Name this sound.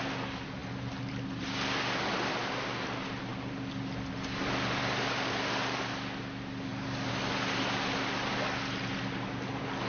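waves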